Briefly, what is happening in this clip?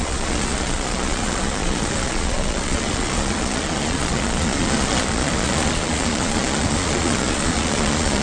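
A passenger ferry's churning stern wake and engines under way: a steady rush of water over a low rumble, with wind buffeting the microphone.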